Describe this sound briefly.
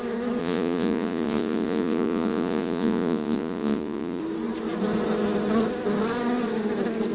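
A swarm of honeybees buzzing: a steady drone of many overlapping wingbeat tones that waver in pitch.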